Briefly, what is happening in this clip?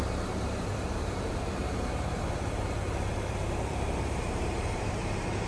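Several LiuGong single-drum road rollers driving in a line, their diesel engines running with a steady low rumble.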